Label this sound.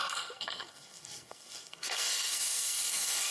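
water tap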